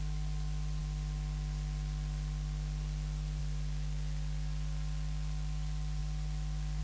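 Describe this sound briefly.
Steady electrical mains hum, a low drone with a stack of fainter higher overtones, unchanging throughout; no other sound stands out.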